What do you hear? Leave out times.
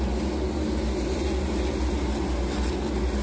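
NASCAR Cup Series stock cars at race speed, their pushrod V8 engines making a loud, steady drone as the field runs around the track.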